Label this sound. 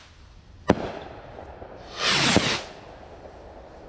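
firework rocket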